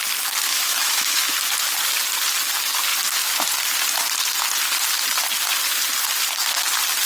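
Steady rain falling, an even hiss with many sharp ticks of single drops and a few louder drops near the end.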